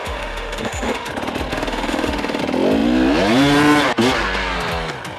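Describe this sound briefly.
Husqvarna enduro motorcycle engine climbing a steep dirt ramp. It starts at low revs.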